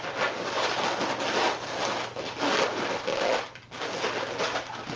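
Inflated latex modelling balloons rubbing and scraping against each other in an irregular run of rustling strokes as a twisted loop is worked into place inside the sculpture.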